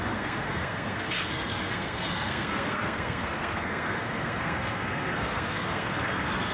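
Steady outdoor background noise, a dull low rumble with a faint hiss over it, with a couple of faint clicks.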